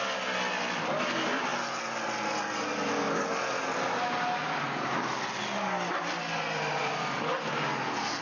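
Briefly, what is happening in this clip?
Race car engines going past at speed one after another, each engine note sweeping down in pitch as it passes, with overlapping cars keeping the noise continuous.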